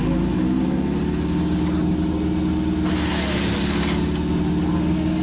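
Off-road 4x4's engine running steadily under load as it crawls up a narrow, muddy track. About three seconds in, a rush of hissing noise lasts roughly a second over the engine.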